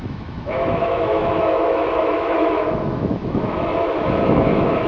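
Steam whistle of Nickel Plate Road 765, a 1944 2-8-4 Berkshire steam locomotive, blowing a chord of several notes: one long blast starting about a second in, a brief break around three seconds, then a second long blast.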